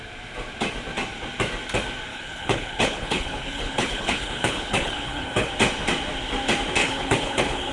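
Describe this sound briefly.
JR East 209 series electric multiple unit pulling out, its wheels clicking over the rail joints in a quickening rhythm as the cars go past.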